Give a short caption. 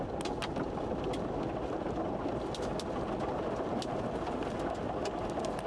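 Steady wind and rain noise from the thunderstorm around a tornado, with many sharp ticks of drops striking.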